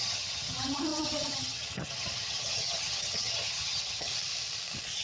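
Soya chunks sizzling as they fry in a metal kadai, stirred and turned with a metal spatula. The spatula clinks sharply against the pan a few times, loudest about two seconds in.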